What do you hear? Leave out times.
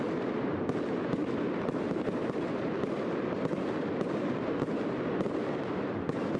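Aerial fireworks display: rapid, continuous bangs of bursting shells mixed with crackling stars, loud and without a break.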